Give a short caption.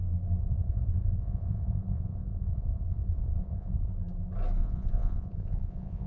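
Steady low hum and rumble inside a cable-car cabin riding along its haul cable.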